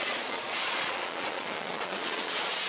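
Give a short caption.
Loaded freight train of covered hopper cars rolling past, steel wheels clattering over the rail joints in a steady stream of clicks, with a brief wheel squeal now and then.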